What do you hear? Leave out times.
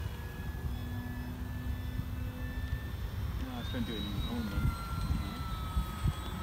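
E-flite PT-17 radio-controlled biplane flying overhead.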